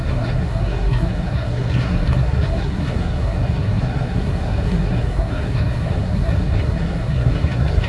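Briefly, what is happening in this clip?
Steady low rumble of a Bombardier Innovia APM 100 rubber-tyred light rail car, heard from on board.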